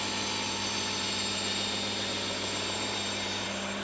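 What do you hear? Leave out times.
Table saw motor running steadily while its blade rips a length of timber being fed slowly along the fence.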